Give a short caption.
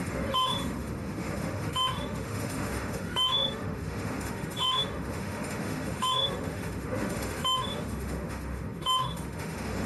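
Schindler elevator car descending.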